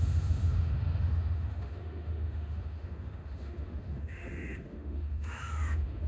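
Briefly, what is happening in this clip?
Steady low rumble of a DRS Class 68 diesel locomotive working in the yard.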